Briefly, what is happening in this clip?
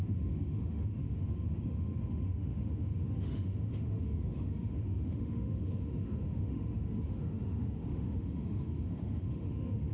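Steady cabin noise inside an Airbus A321 in flight on approach: a loud, even low rumble of the jet engines and airflow.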